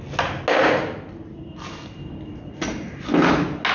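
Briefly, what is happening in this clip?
Parts and packaging of a power-drill kit being handled and set down: an irregular run of about a dozen knocks, clicks and rustles.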